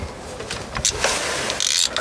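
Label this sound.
ratchet wrench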